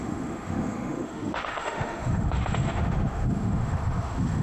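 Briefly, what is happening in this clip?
Thin, distant whine of an RC plane's electric motor and propeller in flight, over a rumble of wind on the microphone. Three short clusters of sharp clicks break in.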